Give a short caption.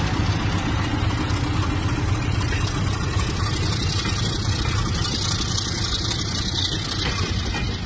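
British Rail Class 33 diesel locomotive's eight-cylinder Sulzer engine running with a steady drone as the locomotive hauls its coaches slowly past.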